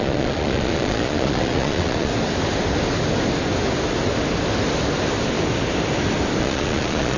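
Steady rush of a muddy river in flood pouring through rapids of white water.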